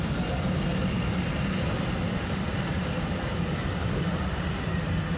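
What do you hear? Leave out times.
Vintage Swiss electric locomotives, an Ae 3/6 and a Be 6/8 'Crocodile', hauling a train of old coaches slowly past.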